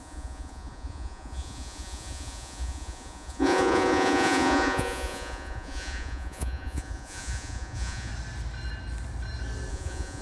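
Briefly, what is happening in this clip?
Air horn of a CSX freight locomotive (GE ES44AH) on an approaching train.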